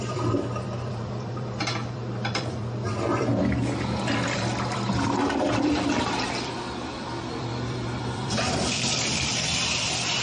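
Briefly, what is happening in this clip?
Toilet flushing.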